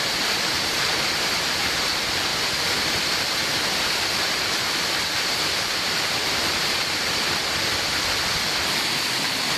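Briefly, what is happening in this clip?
Steady, loud rush of fast-flowing water, unbroken and even throughout.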